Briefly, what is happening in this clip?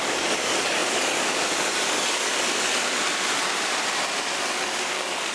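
Passenger coaches rolling past on steel rails, a steady rumble of wheels that is loudest early and slowly fades.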